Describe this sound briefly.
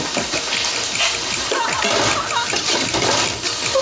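Water sloshing and splashing in a metal cooking pot as a frozen chunk of pork is lowered and pushed into it.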